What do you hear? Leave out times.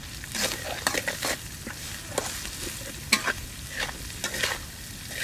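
Vegetables, chilies and herbs sizzling in hot oil in a steel wok, stirred with a metal spatula that scrapes and clacks against the pan.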